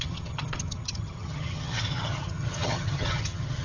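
Ratchet wrench clicking a few times as the last 8 mm bolt of the plastic engine under-cover is backed out, followed by a rustling, scraping sound. A steady low hum runs underneath.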